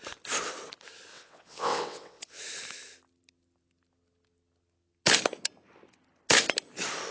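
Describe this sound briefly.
Shots from an AR-style rifle, several single sharp cracks spread through the stretch, between spells of running footsteps and rattling gear.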